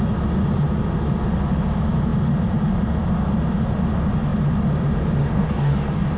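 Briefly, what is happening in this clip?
Motorcycle engine running steadily at cruising speed, heard from on the bike, with steady road and wind noise.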